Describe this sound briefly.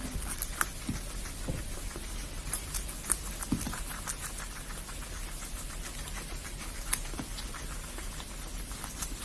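Two guinea pigs chewing pieces of vegetable: irregular soft crunching clicks, over a faint steady low hum.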